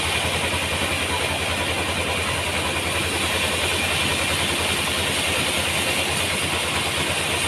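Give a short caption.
Band sawmill running, its blade cutting lengthwise through a large trembesi (rain tree) log. A steady low machine hum sits under the hiss of the cut.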